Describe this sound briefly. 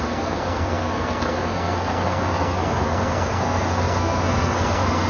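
MBTA commuter rail train moving past the platform.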